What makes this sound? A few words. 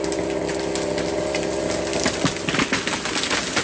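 chainsaw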